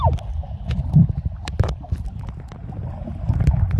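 Underwater sound picked up by a camera held beneath the sea surface over a reef: a steady muffled water rumble with many scattered sharp clicks and crackles. A brief squeak that rises and falls in pitch comes right at the start.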